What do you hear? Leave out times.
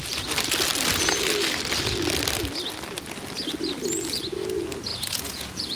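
Feral rock pigeons cooing over and over, low wavering calls, with faint high chirps of other birds above them.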